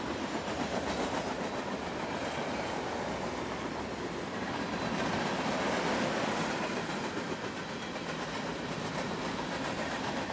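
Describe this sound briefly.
Freight train cars (tank cars and covered hoppers) rolling past close by.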